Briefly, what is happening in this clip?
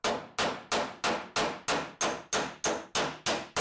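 Body hammer beating out a dent in a car's rear quarter panel.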